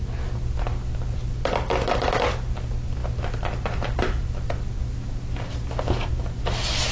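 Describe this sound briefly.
Hands handling a cardboard retail box.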